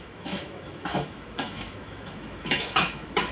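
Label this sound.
ladle and pot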